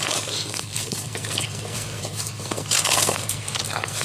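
Boots crunching on snow-covered ice and clothing rustling as a person steps up and kneels at an ice-fishing hole, with a brief louder scuff about three seconds in. A steady low hum runs underneath.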